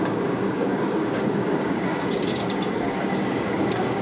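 A Haga-Utsunomiya Lightline light-rail tram heard from inside the car while running: a steady rumble of wheels on rail with a faint steady high tone. A few light clicks come about one and a half to two and a half seconds in.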